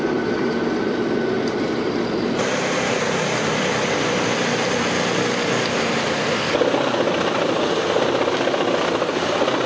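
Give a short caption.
A tractor-driven mobile wood chipper running loud and continuously.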